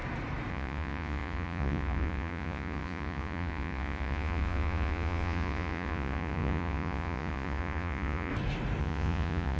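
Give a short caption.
Steady road noise inside a moving car: engine and tyre rumble, strongest at the low end, with no change in pace.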